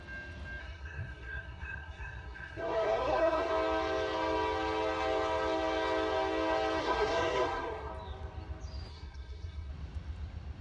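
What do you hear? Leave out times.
Diesel freight locomotive's air horn sounding as it approaches.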